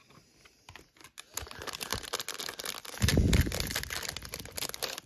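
Wrapper of a Panini Donruss Optic football card pack being torn open and crinkled by hand, loudest about halfway through. A few light taps come before it near the start.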